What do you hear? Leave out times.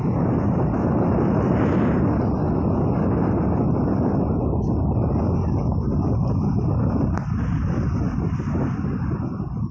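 Strong wind buffeting the microphone, a loud steady low rumble, over the wash of choppy sea water.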